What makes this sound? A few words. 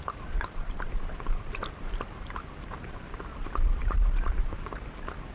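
puma drinking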